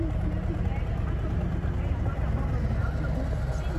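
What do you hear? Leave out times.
Harley-Davidson Electra Glide Ultra Limited's Milwaukee-Eight 107 V-twin idling steadily, with faint voices in the background.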